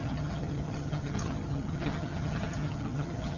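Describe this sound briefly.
Dishwasher in its wash cycle: water sprays and splashes continuously against the inside of the tub and racks over a steady low hum.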